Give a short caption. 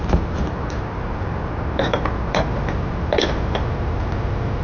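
Scattered light clicks and knocks of small objects handled on a desk, among them a small ceramic plant pot being lifted off the desktop, over faint room tone.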